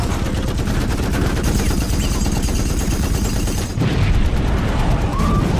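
Continuous rapid machine-gun fire from a film soundtrack, the shots coming in an unbroken stream. It grows louder from about three and a half seconds in.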